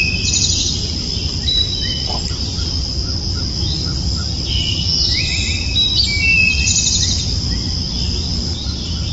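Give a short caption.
Several wild songbirds chirping and trilling in short, frequent calls over a steady high-pitched insect drone.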